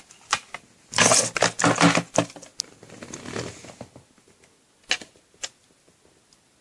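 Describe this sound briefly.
A hard plastic VHS clamshell case and cassette being handled, giving scattered clicks and taps.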